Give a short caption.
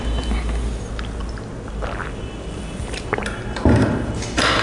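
Room noise.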